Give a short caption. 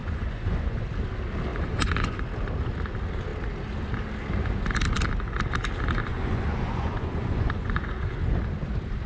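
Wind buffeting the microphone and a steady low rumble from a bicycle riding over pavement.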